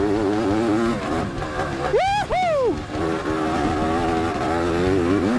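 1971 Suzuki TM400 Cyclone's single-cylinder two-stroke engine running hard under load, its pitch wavering with the throttle. The revs shoot up and drop back twice in quick succession about two seconds in.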